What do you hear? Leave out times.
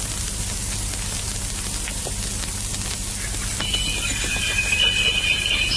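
Steady hiss of an old 1930s optical film soundtrack.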